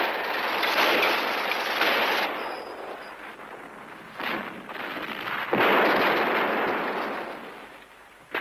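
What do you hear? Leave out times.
Battle sounds: bursts of gunfire and blasts.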